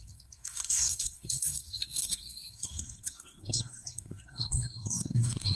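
Scattered light clicks and rustles from hands handling the fronds of a young coconut bonsai, with a few short bird chirps in the second half.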